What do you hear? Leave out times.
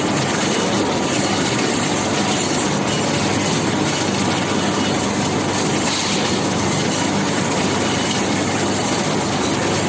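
KC-200 king crab leg shell-opening machine running, a steady, even mechanical noise with no pauses.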